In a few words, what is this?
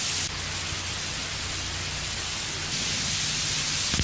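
recording hiss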